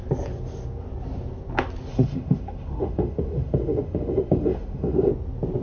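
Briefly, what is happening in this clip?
Trading cards and their box being handled on a tabletop.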